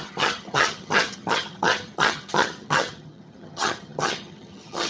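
A stiff plastic squeeze bottle of coloured slime glue squeezed hard again and again, its nozzle sputtering out glue and air in short squelching spurts about three times a second, then slowing to a few spaced spurts near the end.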